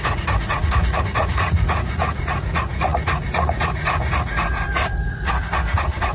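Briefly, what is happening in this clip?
Chef's knife chopping fresh dill on a wooden cutting board.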